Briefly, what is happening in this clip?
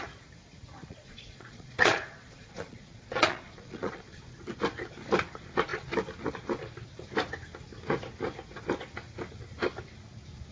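A series of irregular sharp knocks and clicks.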